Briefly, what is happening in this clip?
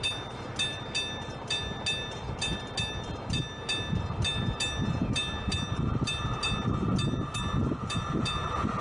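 ŽSSK class 240 electric locomotive hauling an express train, approaching.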